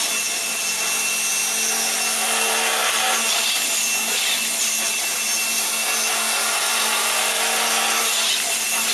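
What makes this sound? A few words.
gyroscope motor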